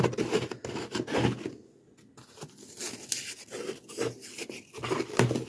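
Offcuts of green floral foam being squeezed and pressed by hand into a hollow plastic pumpkin, giving irregular crunching and scraping, with a short pause about one and a half seconds in.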